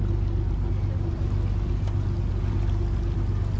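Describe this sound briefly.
Tour boat's engine running steadily, a constant low hum heard from on board.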